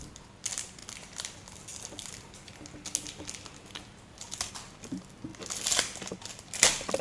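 A foil trading-card packet being crinkled and torn open by hand, in scattered crackles that grow louder in the second half.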